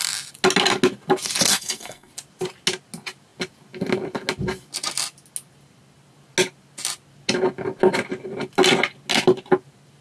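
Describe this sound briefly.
Plastic LEGO bricks clicking and clattering as hands press them onto a build and pick through a loose pile, in irregular bursts of small clicks and rattles.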